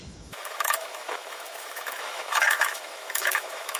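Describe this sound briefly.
Stainless steel plate and small metal fittings being handled and fitted: a series of separate metallic clinks, knocks and rattles with quiet gaps between them, with a short buzzing stretch early on.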